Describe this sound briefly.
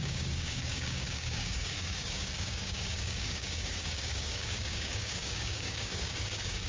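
Burger patties sizzling steadily on a hot Blackstone 22-inch flat-top griddle, a continuous frying hiss over a low rumble.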